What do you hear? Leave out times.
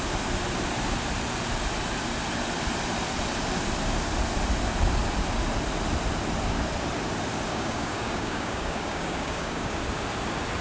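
Steady hiss of small waves breaking on a sandy beach.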